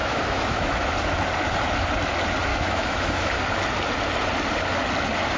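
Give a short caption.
Steady rush of a shallow river running over rocks, with wind rumble on the microphone.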